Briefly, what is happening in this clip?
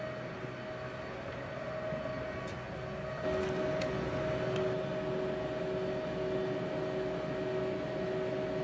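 Lockheed L-188 Electra's Allison 501 turboprops running, heard from inside the aircraft as a steady drone with two held whining tones.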